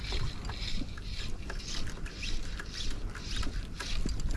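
Fly line being stripped in by hand in short pulls, a soft swishing hiss with each pull, about two a second.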